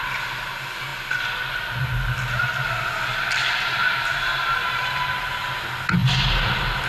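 Ice hockey game at the rink: a steady low rumble with faint play noise. A sharp crack of a hit comes about five and a half seconds in, and a smaller one near the end.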